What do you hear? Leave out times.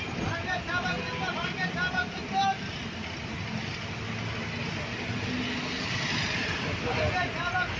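Bus engine and road noise heard from inside the bus.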